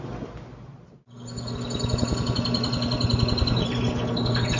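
Benchtop drill press switched on about a second in, its motor running with a steady high-pitched whine for about four seconds. It is then switched off and winds down.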